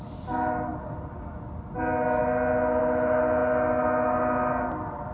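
Freight locomotive air horn on a BNSF manifest train: a short blast, then a long blast of about three seconds, several tones sounding together as a chord.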